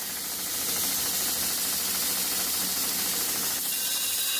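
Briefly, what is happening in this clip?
Angle grinder running steadily on steel.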